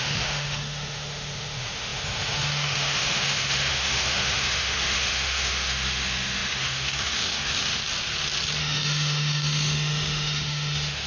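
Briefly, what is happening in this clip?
HO and N scale model trains running on a layout.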